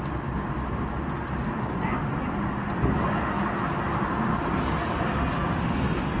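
A breeze blowing over the microphone: a steady low rustle and rumble.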